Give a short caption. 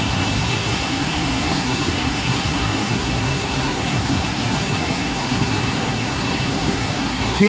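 A flooded hill stream rushes steadily over rocks.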